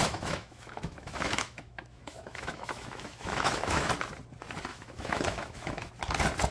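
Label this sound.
paper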